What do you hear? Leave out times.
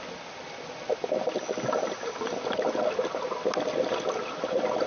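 A scuba diver breathing through a regulator, heard underwater.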